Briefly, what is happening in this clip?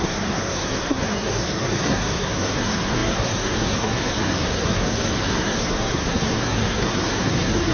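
Steady rushing of whitewater rapids heard from the raft.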